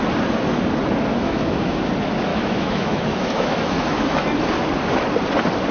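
Steady rush of surf and wind buffeting the microphone as a Boston Whaler cabin cruiser runs past at speed, its engines a low drone under the hiss of its wake and spray.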